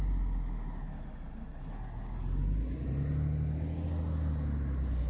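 Diesel engine of a truck-mounted cable tool drilling rig running under load as the truck pulls through soft sand. The engine gets louder and its note shifts about two and a half seconds in, then holds steady.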